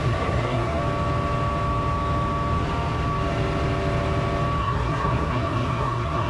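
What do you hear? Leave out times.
Concrete pump running steadily under load while pumping concrete, its diesel engine droning with a steady high whine over it.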